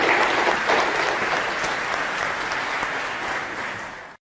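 Audience applauding: dense clapping that thins a little, then cuts off abruptly near the end.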